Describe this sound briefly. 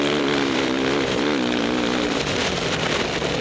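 Off-road motorcycle engine heard from on board the bike, its revs rising and falling as the rider works the throttle and gears on a sandy track.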